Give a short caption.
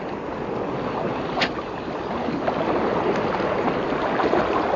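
Choppy estuary water lapping and sloshing, a steady rushing wash.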